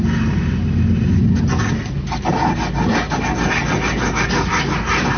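A glue stick rubbed back and forth over paper: faint, rapid scratchy strokes that come thick and fast from about halfway on.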